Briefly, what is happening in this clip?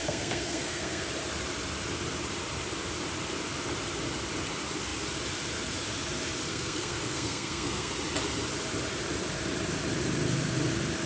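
Steady outdoor background hiss and low hum with a few faint clicks.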